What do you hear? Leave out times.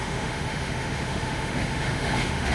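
Case International 1455 tractor's diesel engine running steadily while the rear linkage is raised to lift a hydraulic yard brush.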